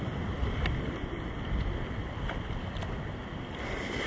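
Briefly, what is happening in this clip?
Waves washing and breaking around the camera at water level, with wind buffeting the microphone.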